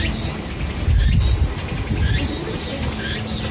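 Thin chirps, each a quick upward sweep in pitch, repeated roughly once a second by a small animal, with a brief low rumble a little under one and a half seconds in.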